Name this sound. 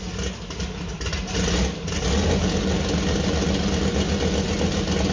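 car engine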